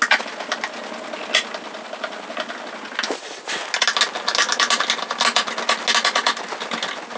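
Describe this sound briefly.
Phillips screwdriver turning the clamp screws of an in-ceiling speaker by hand, making small mechanical clicks and ticks.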